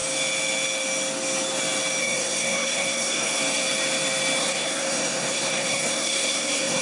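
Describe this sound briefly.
Bandsaw running with a steady hum, its blade cutting through half-inch birch plywood as the board is fed into it.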